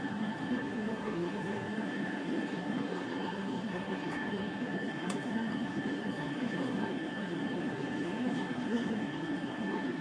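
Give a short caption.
Cabin noise of a Dornier 328 taxiing after landing: its engines run steadily with a constant drone and a high, steady whine on top.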